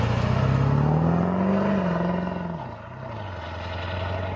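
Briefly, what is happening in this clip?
2001 Ford 7.3 Powerstroke V8 turbodiesel with a 66 mm Garrett PowerMax turbo, accelerating hard past at full throttle.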